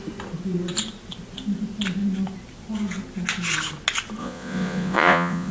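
Light clicks and taps of an Opteka 0.3x fisheye lens being handled and fitted onto a small camera, with one sharp click about five seconds in.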